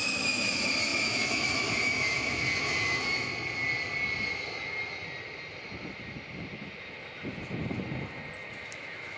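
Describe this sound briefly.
B-52H Stratofortress with its eight TF33 turbofan engines passing low overhead: jet engine noise with a high whine.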